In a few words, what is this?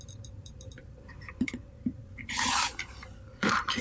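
rotary cutter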